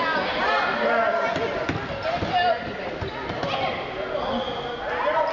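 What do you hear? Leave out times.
A basketball bouncing on a hardwood gym floor during play, with shouting and chatter from players and spectators echoing in the hall.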